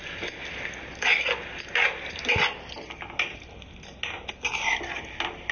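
Clothing-store ambience: a steady background with irregular light clicks and clinks, like hangers and handling.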